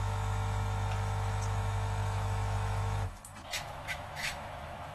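Coffee machine humming steadily as it dispenses coffee, cutting off about three seconds in. A few short clinks of a knife against toast and an enamel plate follow.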